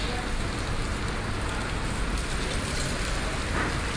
Wenchang Rd., Taitung City - Traffic Sound
Traffic Sound, Binaural recordings, Zoom H4n+ Soundman OKM II ( SoundMap20140117- 1)
Taitung City, Taitung County, Taiwan, 17 January